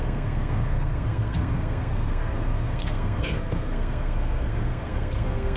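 Steady low hum with a few light, scattered clicks and taps as the phone logic board and its metal holder are handled and moved.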